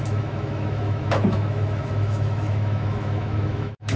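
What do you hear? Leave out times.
Steady low hum of a kitchen appliance.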